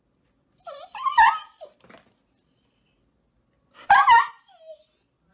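A dog giving two short, high barks about three seconds apart.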